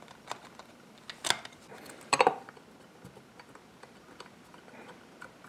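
Small metal clicks and taps from a screwdriver and screws working the float-bowl screws of a Walbro WF-7 carburetor, with the parts knocked against the metal body. A few sharp clicks about a second apart, the loudest about two and a half seconds in, with faint ticks between.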